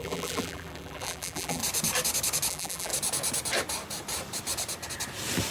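Black Sharpie permanent marker scratching on sketchbook paper in quick, repeated strokes as a section is filled in solid black; faint. Two light knocks stand out, about three and a half seconds in and just before the end.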